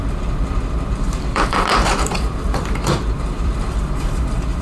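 Trading cards being handled and laid down on a table: a few faint taps and rustles about one and a half seconds in, just after, and again about three seconds in.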